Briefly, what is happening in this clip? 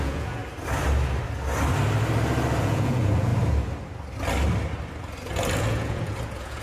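Chevrolet Corvette C2 Stingray's V8 engine running as the car drives off, the exhaust note swelling and dropping several times with the throttle.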